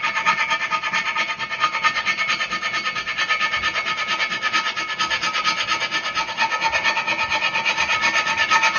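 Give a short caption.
Rapid back-and-forth hand scrubbing with an abrasive on the oil-soaked, rusty surface of a cast-iron drill press table, rubbing off the rust.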